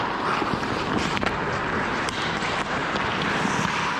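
Ice hockey play close by: skate blades scraping and carving on the ice, with several sharp clacks of sticks and puck.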